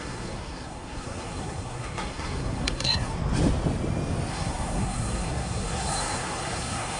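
Small Inguity Wi-Fi FPV toy quadcopter's propellers whining in flight, the pitch wavering, fading in the middle and coming back near the end. Wind rumbles on the microphone throughout and is loudest about three and a half seconds in.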